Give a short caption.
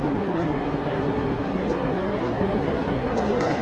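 KiHa 72 series 'Yufuin no Mori' diesel railcar approaching on the main line, a steady rumble of engine and wheels on the rails, with a few faint short high chirps.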